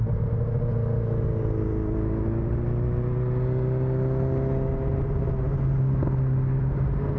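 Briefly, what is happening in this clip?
Sport-touring motorcycle engine running steadily under way, its pitch dipping and rising gently several times as the throttle is eased and opened through the bends.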